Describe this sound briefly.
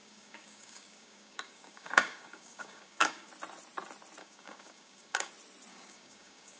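Small plastic clicks and taps from hands handling a screen-protector alignment tray and adhesive bottle.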